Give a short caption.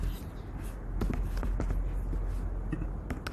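Computer keyboard typing: irregular keystroke clicks of uneven strength, with short pauses between runs.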